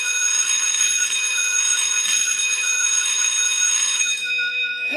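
School bell ringing steadily, then cutting off near the end.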